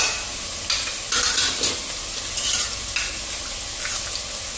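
Chopped onion frying in hot oil in a clay pot with turmeric just added: a steady sizzle with scattered sharp pops and clicks, most of them in the first two seconds.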